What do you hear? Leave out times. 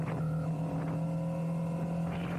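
Parallel-twin motorcycle engine running at a steady, even pitch under constant throttle, heard from on the bike.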